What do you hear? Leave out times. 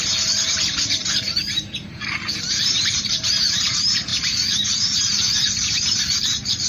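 Many small birds chirping and twittering without pause, a dense high-pitched chorus.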